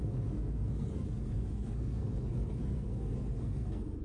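Loud, steady low rumble of a car driving on a wet road, heard from inside the cabin.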